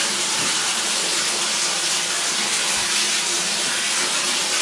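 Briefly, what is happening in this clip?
Steady rush of running water inside a limestone cave.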